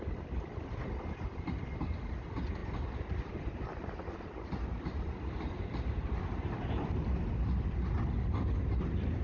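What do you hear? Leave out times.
Freight train wagons rolling past.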